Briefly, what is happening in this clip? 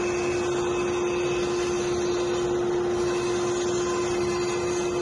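Bandsaw running and ripping thin strips off hardwood blocks against the fence: a steady hum with the hiss of the blade cutting through the wood.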